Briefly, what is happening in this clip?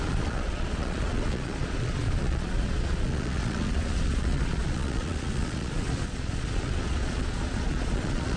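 Heavy rain pouring down on pavement and street, a loud, steady wash of noise, with a low rumble coming and going underneath.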